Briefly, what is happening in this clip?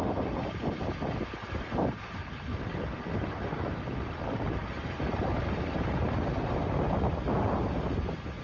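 Heavy wind buffeting the microphone in irregular gusts, over the running of a firefighting helicopter flying past with a water bucket slung beneath it.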